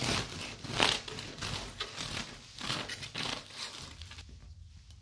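Serrated bread knife sawing through the crisp, floured crust of a large round loaf of bread (a miche), the crust crackling and splintering in several sawing strokes. The crackling dies away about four and a half seconds in as the slice comes free.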